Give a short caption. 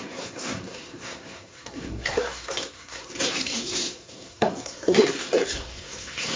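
Hands scrubbing shampoo lather into a wet dog's coat in a bathtub.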